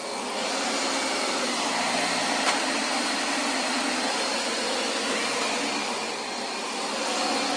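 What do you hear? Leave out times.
Dyson upright vacuum cleaner running continuously, a steady motor whine over rushing air, vacuuming Zorb dry carpet-cleaning compound out of the carpet.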